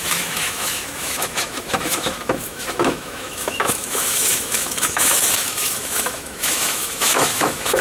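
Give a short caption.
Hollow bamboo poles knocking and clattering against each other as they are handled and fitted into a bamboo frame. The knocks come irregularly.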